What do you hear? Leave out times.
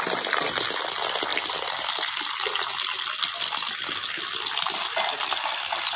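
Water running steadily from a garden hose onto the ground.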